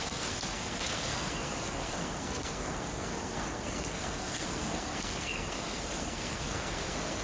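Steady outdoor background hiss with a few faint short chirps and light ticks.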